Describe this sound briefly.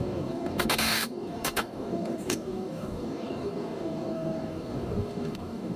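Power drill running in three short bursts into wooden boards, with sharp clicks and knocks from handling the wood and tool between them.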